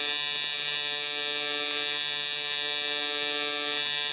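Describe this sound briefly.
AC TIG welding arc on thick aluminum buzzing steadily, the Primeweld 225 running at its full 225 amps.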